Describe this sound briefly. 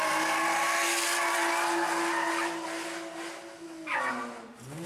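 Sports car engines accelerating hard.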